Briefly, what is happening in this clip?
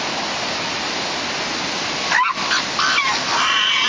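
Elephant seals calling in short, scattered bursts, some harsh and some wavering up and down in pitch, over a steady hiss of surf.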